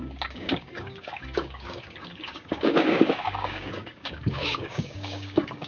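A sow and her piglets eating wet feed: slurping and chewing with many short smacking clicks, and louder wet bursts about two and a half seconds in and again near the end.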